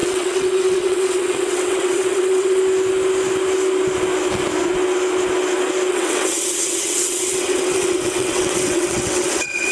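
N-scale EF81 model electric locomotive running with a steady motor whine over a hiss. The whine rises in pitch just before it settles and holds, and near the end it drops out briefly with a short high beep.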